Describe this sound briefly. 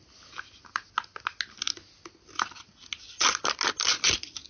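A small toy packet being torn open by hand, crinkling with scattered clicks.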